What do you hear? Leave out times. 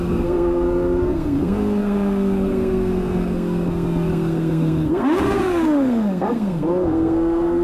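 Kawasaki Z800's inline-four engine, heard from the saddle while riding.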